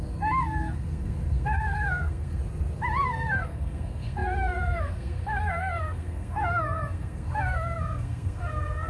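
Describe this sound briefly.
A puppy whimpering.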